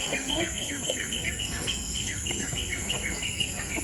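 A bird calling a rapid, even series of short falling chirps, about four a second, which fades out near the end.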